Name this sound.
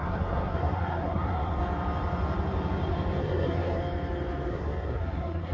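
freight train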